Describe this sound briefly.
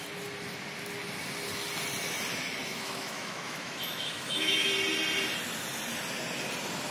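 Road traffic noise.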